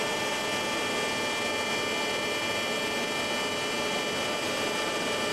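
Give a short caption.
Vertical milling machine converted to a friction stir welder, running steadily: a constant machine whine made of several held tones.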